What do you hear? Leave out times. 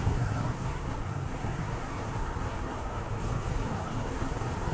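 Royal Enfield Bullet 500 EFI's single-cylinder engine running steadily while riding.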